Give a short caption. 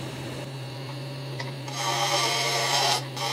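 Carbide turning tool making rounding cuts on a spinning maple blank on a Laguna Revo 15|24 wood lathe.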